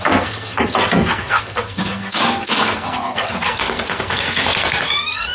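A dog whining in high, rising cries, clearest near the end, among several sharp knocks and clicks.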